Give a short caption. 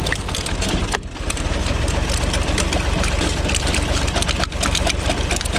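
Tractor-driven screw cone log splitter: the spinning threaded cone bores into a log, crushing and cracking the wood until it splits apart, over the steady running of the UTB Universal 445 DT tractor's diesel engine under load.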